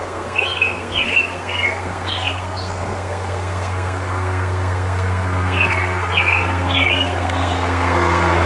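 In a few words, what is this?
bird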